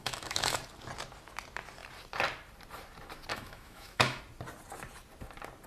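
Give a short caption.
Tarot deck being shuffled by hand: irregular short flicks and rustles of the cards.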